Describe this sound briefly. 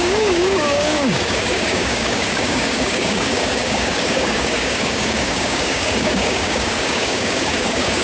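Shallow mountain stream flowing steadily.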